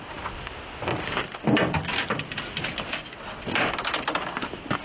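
Fishing rods and reels being set down in a pickup truck bed: irregular knocks and clatters with rustling, strongest about two seconds in and again near four seconds.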